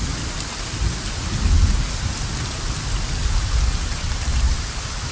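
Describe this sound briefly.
Soft, steady rain falling.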